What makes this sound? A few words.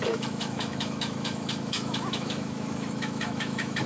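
machine hum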